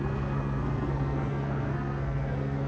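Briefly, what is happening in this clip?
Steady, unchanging drone of helicopter rotors hovering overhead.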